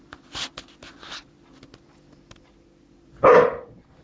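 A dog play-fighting on a sofa gives one loud, short bark near the end, after a few faint soft noises.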